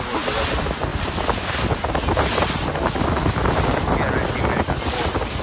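Tour boat under way on open sea: engine rumble and water rushing past, with wind buffeting the microphone in gusts.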